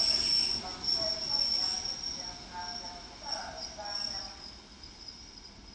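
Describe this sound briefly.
EN57 electric multiple unit running slowly into a station.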